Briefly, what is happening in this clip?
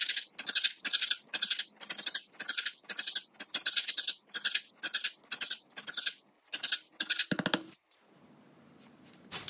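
Orange peel being grated on a fine handheld rasp grater.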